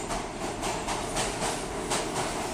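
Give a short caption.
R46 subway train accelerating out of the station, its steel wheels clacking over the rail joints in a quickening rhythm over the steady running noise of the cars.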